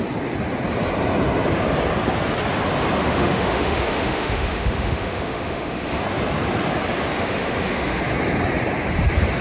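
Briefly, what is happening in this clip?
Small surf waves breaking and washing up a sandy beach.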